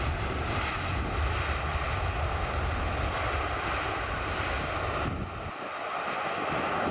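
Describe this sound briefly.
Boeing 747-400ERF freighter's four jet engines during touchdown and landing rollout: a loud steady jet roar.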